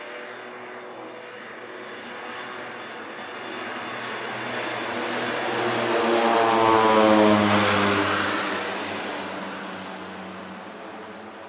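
Aircraft flying past: its engine and propeller drone swells to a loud peak about halfway through, then drops in pitch as it passes and fades away.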